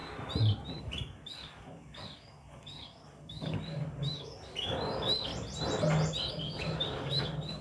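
Young canaries cheeping: short high chirps repeating about twice a second, with a few longer falling and rising notes in the second half. Soft puffs of breath come in the second half as the handled chick's belly feathers are blown apart to check its sex.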